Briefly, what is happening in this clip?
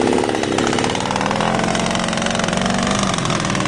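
Vintage trials motorcycle engine revving up and down over and over, close by, as the bike is ridden over rough, steep ground.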